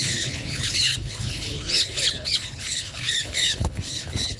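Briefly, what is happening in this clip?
Flock of Indian ringneck parakeets squawking and screeching in short, sharp, repeated calls over a steady low hum.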